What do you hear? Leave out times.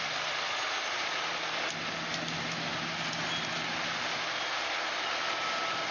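The giant ACCO crawler bulldozer, driven by two Caterpillar diesel engines, running steadily and loudly as it moves on its steel tracks.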